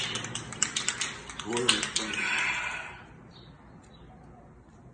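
Spray paint can being shaken, its mixing ball rattling in quick irregular clicks, with a short voice about halfway and a second of hiss just after it.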